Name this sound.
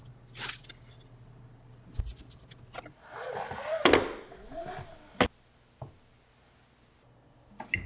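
table saw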